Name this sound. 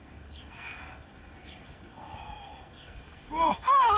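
man shouting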